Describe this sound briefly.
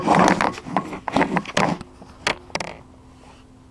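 Handling noise from the camera being moved about.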